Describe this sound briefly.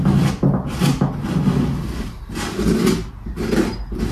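Hand sanding of filled holes on wooden furniture.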